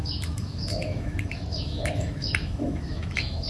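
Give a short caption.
Small birds chirping repeatedly in short high notes, over the sharp wet clicks of a cat chewing and licking soft food.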